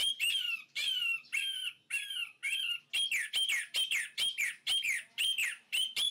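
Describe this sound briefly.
Orange-headed thrush (anis merah) singing loud, varied phrases in short bursts with pauses between them.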